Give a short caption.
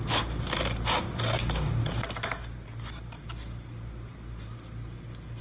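Scissors cutting through a thin paper journal card.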